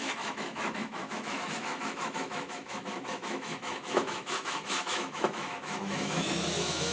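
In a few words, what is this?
power saw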